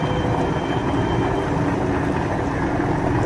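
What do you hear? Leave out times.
Oil and sugar sizzling steadily in a pot as the sugar caramelizes.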